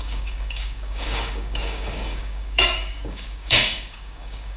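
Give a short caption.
Metal fork and spoon clinking and scraping against a glass bowl.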